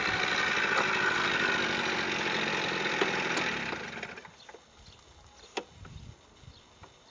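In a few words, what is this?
scooter engine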